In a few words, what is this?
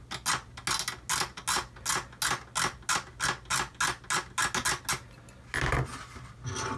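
blade scraping plastic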